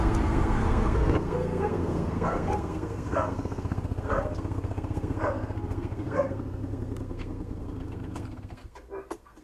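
A CPI Aragon GP 50 scooter's 50cc two-stroke engine slows from riding to idle and is switched off about eight and a half seconds in, leaving a few clicks. A dog barks about five times, about once a second, in the middle.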